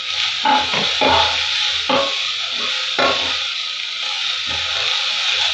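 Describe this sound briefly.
Thin-sliced vegetables sizzling in oil in a non-stick kadhai as a wooden spatula stirs and tosses them. There are irregular knocks and scrapes of the spatula against the pan over a steady hiss.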